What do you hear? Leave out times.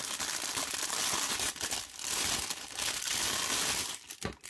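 Clear plastic wrapping crinkling loudly and continuously as it is pulled off a drink can.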